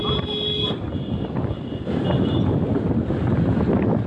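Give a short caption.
Motorcycle riding through street traffic, with wind buffeting the microphone over the engine and road noise.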